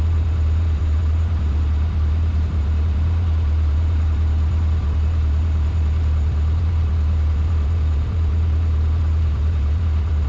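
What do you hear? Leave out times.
Cessna 152's four-cylinder Lycoming O-235 engine and propeller, heard inside the cockpit: a loud, steady low drone that holds an even pitch throughout.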